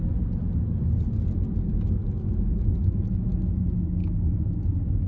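Car interior road noise while driving: a steady low rumble of engine and tyres heard inside the cabin, with a few faint ticks.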